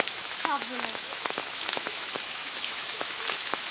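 Steady rain falling, with many individual drops landing close by as sharp ticks over the hiss.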